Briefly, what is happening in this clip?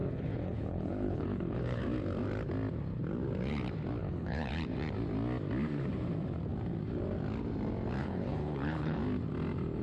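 Yamaha YFZ450 race quad's single-cylinder four-stroke engine running hard, its pitch rising and falling as the throttle is opened and closed. It is heard loud and close from a camera mounted on the quad, with a few short knocks.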